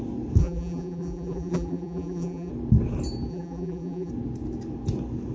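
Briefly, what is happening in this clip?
Small metal tool clicking and scraping against the retaining clip of a Dom Sigma lock cylinder as it is pried at to take the lock apart.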